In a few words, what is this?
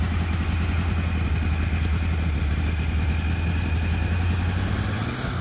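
car engine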